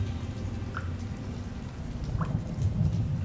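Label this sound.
rain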